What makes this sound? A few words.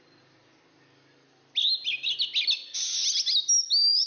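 magpie-robin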